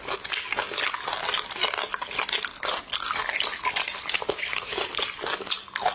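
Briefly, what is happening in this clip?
Close-miked eating: a person biting and chewing braised beef bone marrow and meat, a dense run of wet mouth clicks and smacks.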